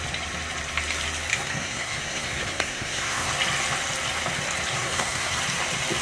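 Masala-coated fish pieces sizzling as they fry in hot coconut oil in a kadai, with a few small clicks as more pieces are dropped in. The sizzle gets a little louder about three seconds in as more pieces go into the oil.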